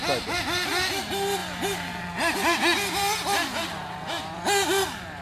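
Small nitro engines of 1/8-scale RC buggies (Kyosho MP9) revving in quick, repeated throttle blips, each a fast rise and fall in pitch, with one engine idling steadily underneath.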